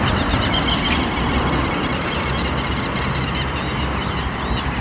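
Steady rush of highway traffic with a low hum, and small birds chirping over it.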